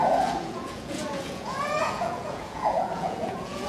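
A man's voice speaking over a public-address system, with rising pitch in some phrases and echo from the loudspeakers.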